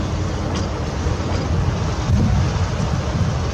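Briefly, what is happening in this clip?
Wind buffeting the microphone outdoors: a loud, uneven low rumble with no clear engine pitch.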